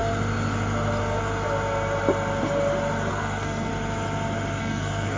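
CAT M314 wheeled excavator's diesel engine running steadily, with steady tones that shift in pitch now and then as the rotating grab swings a concrete curb; a single short knock a little over two seconds in.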